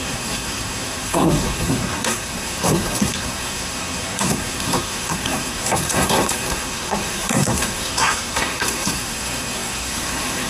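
Irregular small clicks and taps, about eight of them, from fingers and a small tool working the spring retaining clip off the ball-socket end of a trunk lift-support strut.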